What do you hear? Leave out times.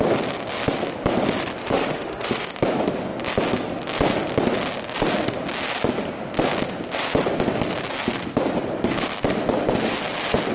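Aerial fireworks bursting in quick, continuous succession.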